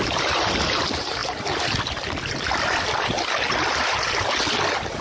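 Sea water sloshing and splashing around legs as someone wades through shallow surf, with wind rumbling on the microphone.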